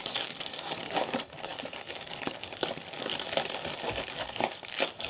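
Plastic bags crinkling and rustling in the hands as an air-filled plastic bag is squeezed into another plastic bag, with irregular crackles throughout.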